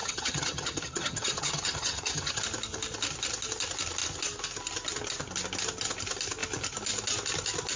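Wire whisk beating whipping cream by hand in a stainless steel bowl: a fast, regular clatter of the wires clicking and scraping against the metal, several strokes a second, as the cream thickens. It stops suddenly near the end.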